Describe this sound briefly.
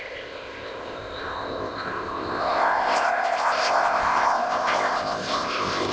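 Aircraft flying past.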